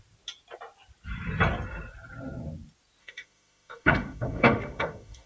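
Metal clinking and rattling as a truck's axle shaft is slid back into the rear hub and its flange worked onto the hub: irregular clicks and scrapes in two bursts, about half a second in and again about three and a half seconds in.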